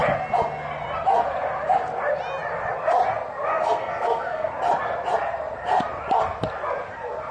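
Dogs barking and yipping over and over in short calls, about one every half second to a second.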